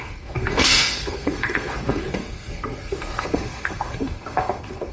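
Rustling and light knocks as a shirt is shifted and a steam iron is handled on an ironing board, with one loud sudden swish about a second in.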